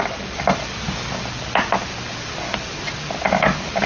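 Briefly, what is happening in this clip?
A miniature wooden rolling pin and fingertips working a sheet of dough on a mat over a steel counter, giving an irregular scatter of small taps and knocks.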